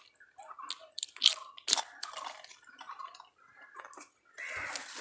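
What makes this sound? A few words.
rustling vegetation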